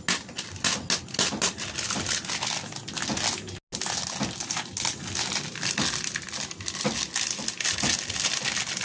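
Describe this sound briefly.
Thin plastic bag of flour crinkling and rustling as it is handled and opened over a bowl, with many small sharp crackles.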